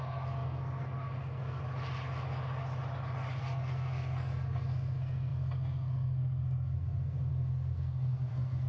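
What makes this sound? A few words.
engine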